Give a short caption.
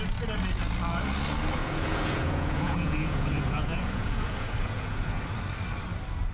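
Large diesel tractor engine running.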